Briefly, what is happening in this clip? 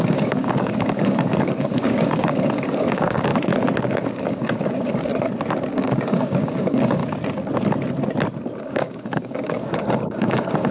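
Voodoo Bizango mountain bike ridden over a rough dirt singletrack: a steady rumble of tyres on the trail, with constant rattling clicks and knocks from the bike over bumps.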